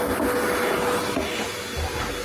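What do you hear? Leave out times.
Two blocks of styrofoam rubbed hard against each other to shave and round them, a dense crackling squeak.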